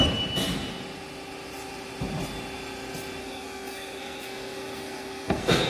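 Hydraulic press brake running idle strokes: the hydraulic pump hums steadily while the ram cycles up and down empty, with heavy clunks each time a stroke starts or stops, about five in all. A brief high whine comes with the first clunks.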